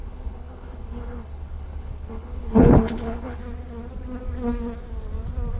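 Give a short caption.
Honeybees buzzing over a frame lifted from the hive: a steady hum with a wavering drone from bees flying close.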